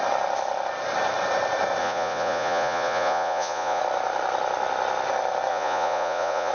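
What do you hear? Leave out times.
Detroit Diesel Series 60 diesel engine of an MCI D4500 coach bus running under way, heard from inside the bus as a steady loud drone. A high whine rises and falls several times over it. The audio has been filtered to remove passengers' voices, which gives it an odd, processed quality.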